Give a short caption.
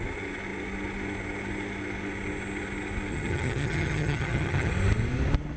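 GWS Slowstick floatplane's electric motor and propeller starting up and running at take-off power, heard close up from the on-board camera.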